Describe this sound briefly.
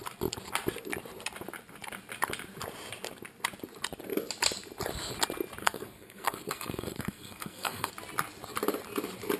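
English bulldog licking and lapping mashed potatoes off a plate.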